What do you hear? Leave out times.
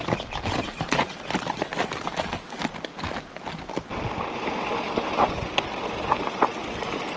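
E-mountain bike ride on a dirt trail.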